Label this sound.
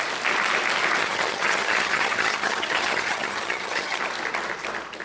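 applause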